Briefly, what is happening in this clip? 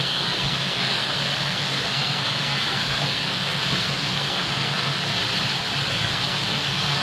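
Aquarium water circulation running steadily: a continuous rush of moving water with a low hum underneath.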